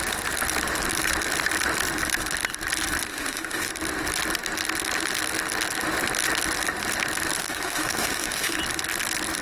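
Motorcycle riding through heavy rain: the engine runs under a steady hiss of wind and tyre spray on the wet road, with a constant crackle of raindrops striking the camera.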